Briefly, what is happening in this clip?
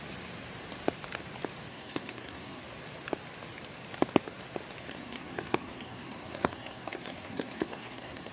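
Rain falling in forest.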